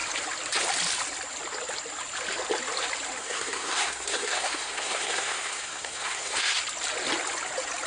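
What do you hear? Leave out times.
Water trickling and flowing.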